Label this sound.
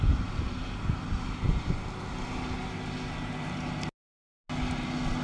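combine harvester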